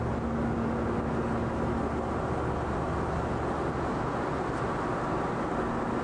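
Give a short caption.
Steady cabin noise of a Boeing 717 airliner in flight: the rush of airflow with the hum of its rear-mounted Rolls-Royce BR715 turbofans.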